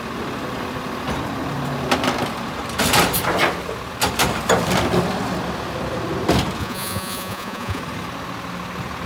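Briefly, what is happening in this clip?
Crane Carrier (CCC) automated side-loader garbage truck running while its hydraulic arm grabs and empties recycling carts: a steady engine and hydraulic hum broken by repeated clanks and bangs of carts and arm against the hopper.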